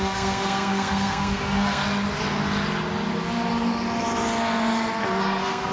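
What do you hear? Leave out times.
Mitjet 2.0 race cars' Renault 2.0-litre four-cylinder engines running hard on track, the engine note climbing in pitch several times and changing abruptly between climbs as the cars accelerate and shift.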